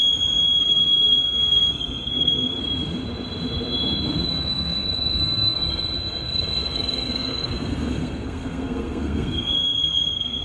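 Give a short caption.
Double-deck regional electric train rolling slowly past, its wheels squealing in high drawn-out tones that come and go and change pitch, over the steady rumble of the wheels on the rails.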